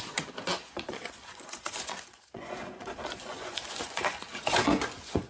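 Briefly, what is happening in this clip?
Cardboard packaging being handled and lifted out of a box, with scraping, rustling and plastic wrap crinkling. There are several sharp knocks.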